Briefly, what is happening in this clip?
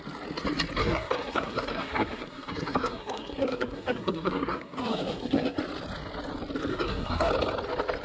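Giant Reign E+ e-mountain bike riding down a rough enduro trail: tyres rolling and rattling over roots and stones, with many small knocks.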